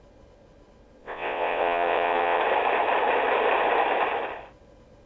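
A burst of rough, hissing noise about three seconds long, starting and stopping abruptly and lacking any high treble, over a steady faint background hiss.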